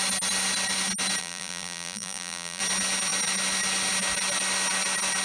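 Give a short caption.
3018 PRO desktop CNC router milling lettering into a beech board: a steady spindle whine with the noise of the bit cutting wood.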